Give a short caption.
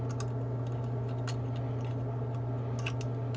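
Scattered faint light clicks and taps, irregular and a few at a time, over a steady low hum.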